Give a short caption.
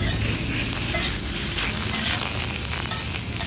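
Food sizzling on a tawa griddle while a spatula stirs and scrapes it, knocking against the pan in frequent short strokes.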